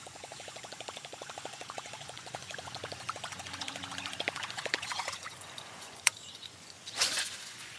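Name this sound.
fishing reel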